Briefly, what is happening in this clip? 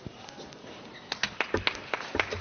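Table tennis balls clicking on tables and bats in a hall with several matches in play.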